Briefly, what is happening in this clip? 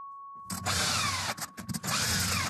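Steel marbles rolling and clattering through a wooden track into a 3D-printed plastic marble divider and dropping into its channels.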